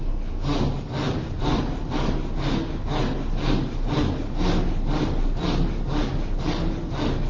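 Rhythmic forceful breathing during a dhikr practice, harsh rasping breaths at an even pace of about two a second, starting about half a second in over a steady low hum.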